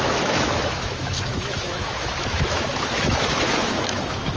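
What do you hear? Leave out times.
Wind gusting across the microphone, swelling and easing a few times, over river water lapping at a rocky shore, with a faint low hum beneath.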